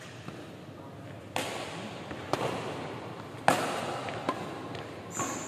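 Badminton rackets striking a shuttlecock in a fast rally: about six sharp cracks, roughly one a second, echoing in a large hall.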